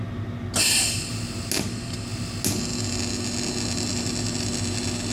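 Electric welding arc tack welding a geared hub motor's freewheel clutch plate to its collar, locking the clutch shut for regenerative braking. A loud burst of arc crackle about half a second in and two sharp snaps about a second apart, then the arc runs with a steady crackling hiss over a low hum until it cuts off near the end.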